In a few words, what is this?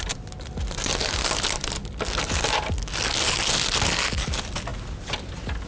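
plastic bag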